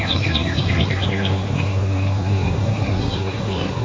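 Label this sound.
songbird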